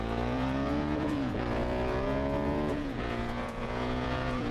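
Husqvarna 701 Supermoto's single-cylinder engine accelerating hard through the gears. Its pitch climbs, drops sharply at an upshift about a second in and again about three seconds in, then climbs more slowly with a small dip near the end.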